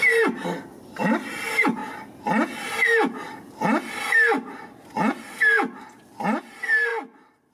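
An animal calling over and over in a steady rhythm: six loud calls about a second and a quarter apart, each sweeping up in pitch and then dropping away.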